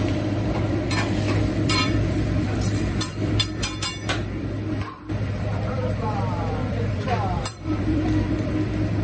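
Food sizzling on a hot steel teppanyaki griddle while a metal spatula scrapes and clacks against the cooking surface, with a quick run of sharp metal clinks about three and a half seconds in.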